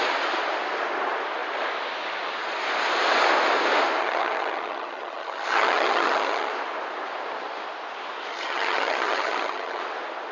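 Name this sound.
lake waves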